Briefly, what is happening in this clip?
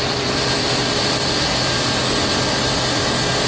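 Boeing 737 jet airliner taxiing past, its engines running steadily at low thrust with a high whine over a low hum.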